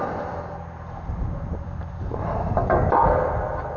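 An aluminium levelling staff being pulled up out of a concrete septic tank, rubbing against the concrete, with the loudest scrape a little after three seconds in.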